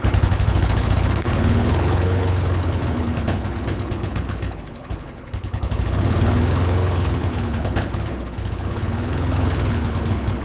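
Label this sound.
lawn mower engine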